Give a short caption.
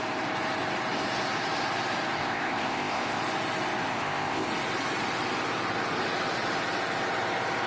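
Concrete mixer truck's diesel engine running steadily and loudly at close range, with the drum turning as it discharges.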